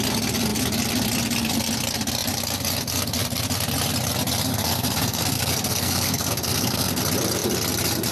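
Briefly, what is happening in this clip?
First-generation Chevrolet Camaro drag car's engine running at a steady idle while staging.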